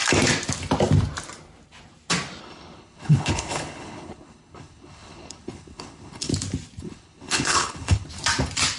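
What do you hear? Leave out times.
GM electric-fan wiring harness being stripped by hand: its plastic loom and tape crinkling and tearing.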